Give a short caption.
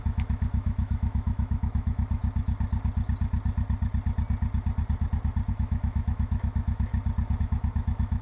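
Engine of a John Deere Gator utility vehicle running steadily with an even low throb, while it pulls the sawmill trailer.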